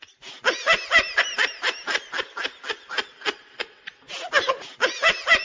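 High-pitched snickering laughter in rapid, evenly repeated bursts, starting about half a second in, breaking off briefly a little past the middle, then going on to the end.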